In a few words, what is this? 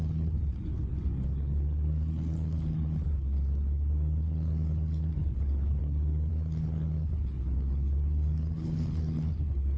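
jet airliner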